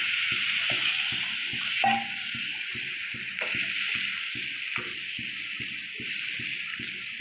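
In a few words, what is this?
pouring water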